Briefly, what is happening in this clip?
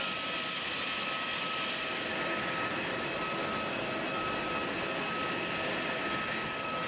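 Business-jet turbofan engines whining at low power while taxiing: a steady high whine over a rushing hiss.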